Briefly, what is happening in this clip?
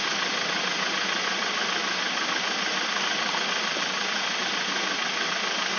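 Steady, unbroken droning hum with hiss, holding at one level with no distinct events.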